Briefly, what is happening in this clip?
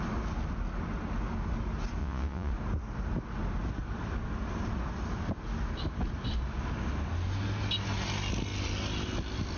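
A car driving along a road, heard from inside the cabin: steady engine and road noise.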